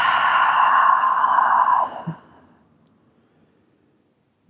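A woman's long, audible sighing exhale, a deliberate releasing breath to let tension go. It trails off and stops about two seconds in.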